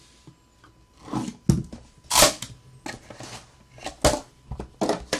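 Trading-card boxes being handled and set down on a table: a series of knocks and scrapes, the loudest a scrape about two seconds in.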